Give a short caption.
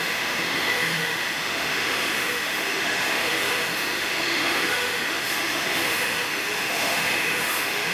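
Wagons of a long coal train rolling steadily past: a continuous rail rumble with faint high-pitched whining tones from the wheels.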